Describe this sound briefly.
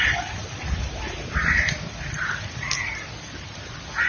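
Crows cawing, about a dozen short, harsh calls at irregular intervals, with a few faint sharp ticks between them.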